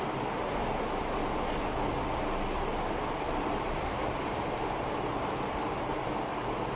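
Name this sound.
background noise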